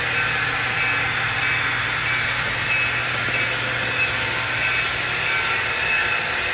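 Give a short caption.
Electric model trains running on a layout: a steady, even running noise of wheels on track, with a low steady hum underneath.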